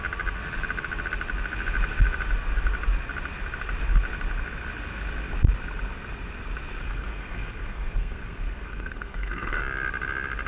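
Suzuki DS80's small two-stroke single-cylinder engine running steadily under way on a dirt trail, with low wind buffeting on the helmet microphone. A few thumps from bumps come in the first half.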